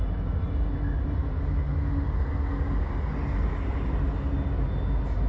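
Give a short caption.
CN diesel freight locomotives passing at close range, their engines running under power with a steady loud rumble and the wheels rolling on the rails.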